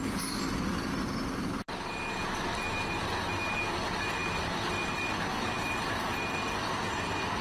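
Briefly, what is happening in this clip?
Diesel bus and coach engines running.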